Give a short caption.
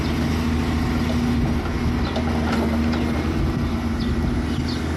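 Backhoe loader's diesel engine running steadily, with a few short knocks and clanks as the bucket works.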